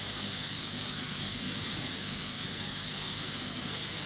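Steady hiss with a faint low hum: the background noise of the test recording between spoken questions.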